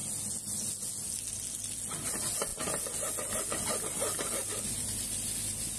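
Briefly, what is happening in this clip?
Chopped vegetables (zucchini, carrots, peppers) sizzling in hot oil in a frying pan.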